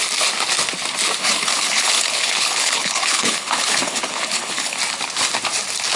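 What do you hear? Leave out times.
Plastic packaging crinkling and crackling as it is handled.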